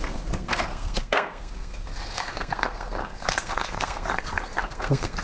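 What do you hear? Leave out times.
Plastic food pouch crinkling and rustling in the hands as it is squeezed and shaken, with sauced enoki mushrooms sliding out onto a plate.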